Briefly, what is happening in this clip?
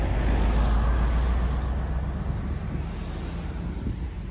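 Wind rushing over the microphone of a moving moped, with a large bus passing close by in the other lane.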